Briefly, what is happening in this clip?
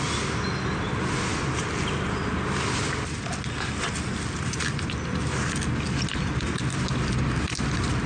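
Two Jack Russell terriers nosing and mouthing a snapped tree trunk and the twigs around it.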